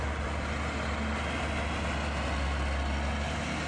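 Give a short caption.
Caterpillar motor grader's diesel engine running steadily as it pushes gravel with its blade.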